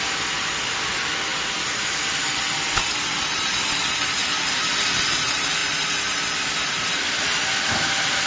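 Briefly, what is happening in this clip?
Large vertical log band saw with a 22 kW main motor running as it saws through pine logs on its carriage: a steady machine noise with a high hiss.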